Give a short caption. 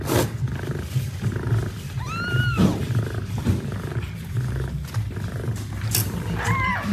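Mother cat purring steadily.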